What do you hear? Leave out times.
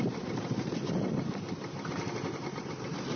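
Royal Enfield single-cylinder motorcycle engine running while the bike is ridden over a rough dirt trail.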